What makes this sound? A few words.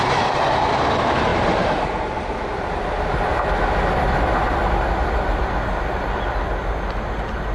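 steam train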